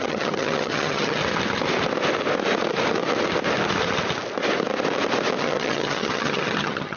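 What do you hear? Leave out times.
Fireworks display: a dense, continuous crackling of many small rapid pops as clouds of glittering stars burst.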